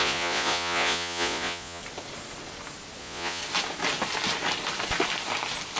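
A ferret scrabbling through flexible plastic dryer exhaust tubing: a rapid patter of claws with crinkling and rustling of the ducting, in two spells with a quieter pause between them.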